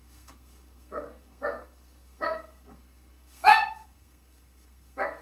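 A small dog barking loudly: five short, sharp barks spread over a few seconds, the fourth the loudest.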